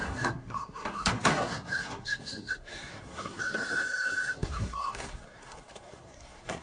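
Someone whistling a tune in short notes, with one long held note about three and a half seconds in, over knocks and clatter of objects being shifted about.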